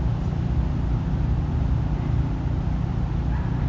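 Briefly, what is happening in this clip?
Steady low background rumble, even throughout with no distinct events.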